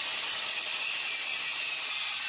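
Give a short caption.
An electric angle grinder grinding steel: a steady, loud, high-pitched grind with short dips as the disc eases off the metal. It is opened by a quick run of sharp metal clinks that ring briefly.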